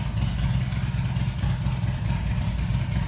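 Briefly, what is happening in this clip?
Harley-Davidson touring motorcycle's V-twin engine, fitted with an aftermarket muffler, idling steadily and loudly.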